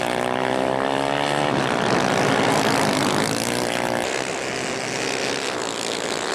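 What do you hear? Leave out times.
Several 250 cc racing kart engines running hard, their pitch rising and falling again and again as the karts accelerate, lift off and pass by, with engines at times overlapping.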